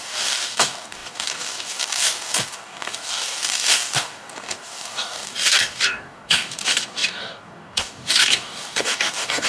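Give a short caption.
A metal spade digging into stony soil and leaf litter.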